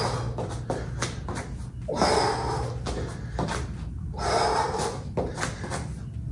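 A man's sharp, forceful exhalations, one with each knee strike, repeating roughly every two seconds.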